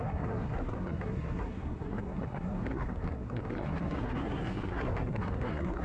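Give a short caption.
Wind rushing and buffeting over the microphone of a camera carried on a moving motorbike, a loud steady rumble with the ride's road noise beneath it.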